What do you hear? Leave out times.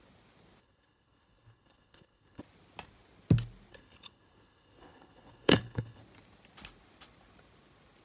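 Scattered small clicks and rattles of the metal-and-plastic tape mechanism of a Sony TCM-450 cassette recorder being handled and fitted back together.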